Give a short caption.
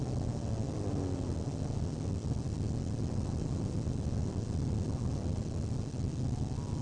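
Vehicle engine running with a heavy low rumble, its pitch rising and falling in a few slow sweeps.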